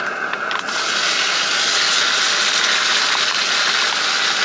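Food tipped from a pouch into a hot frying pan on a camping stove. About a second in the sizzling jumps up and gets brighter as the food lands, then holds steady.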